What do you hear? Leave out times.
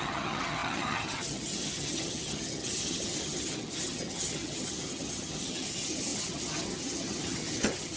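Steady running noise of milking-parlour machinery.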